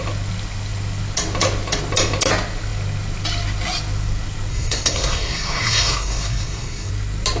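Metal slotted skimmer clinking and scraping against a metal kadhai in short clusters, as fried chickpea kofta are scooped out of hot ghee, with a light sizzle of the oil in between.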